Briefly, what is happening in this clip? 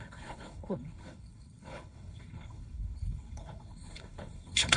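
Aluminium beer can opened by its ring-pull: a few light handling clicks.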